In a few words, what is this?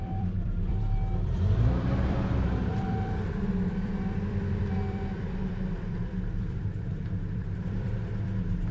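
engine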